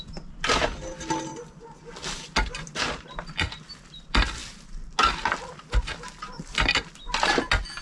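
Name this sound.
shovel digging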